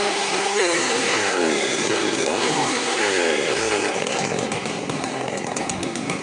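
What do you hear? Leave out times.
Holzfforma G388 two-stroke chainsaw (a Stihl MS380 clone) revving and cutting through a small maple trunk, its pitch dropping as the chain loads in the wood and climbing again when the throttle is blipped between cuts, several times over.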